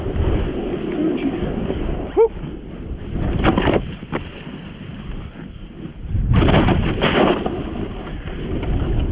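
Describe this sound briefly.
Wind buffeting an action camera's microphone as a snowboard rides down a powder slope.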